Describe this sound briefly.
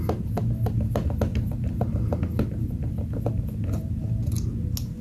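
Small metal screw being turned out of an MK8 extruder's aluminium lever arm with a Phillips screwdriver: irregular light clicks and ticks of the screwdriver tip and metal parts.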